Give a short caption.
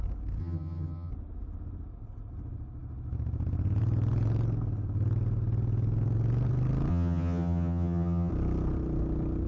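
Honda X-ADV 750's parallel-twin engine running while riding a gravel track, with gravel and chassis clatter underneath.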